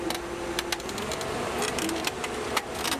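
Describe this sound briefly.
Heavy-equipment diesel engine running under load.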